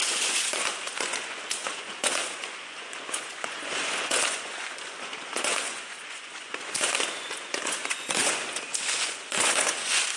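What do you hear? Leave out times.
Fireworks and firecrackers going off without pause: a steady crackle with frequent sharp bangs at irregular intervals.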